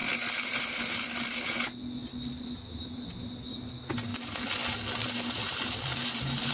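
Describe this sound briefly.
MIG welder arc crackling and hissing as short stitch welds are laid on a steel mounting bracket.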